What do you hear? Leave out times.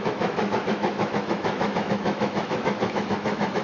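Stanier Mogul 2968 steam locomotive working a train.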